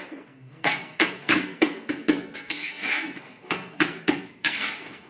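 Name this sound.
spatula on wok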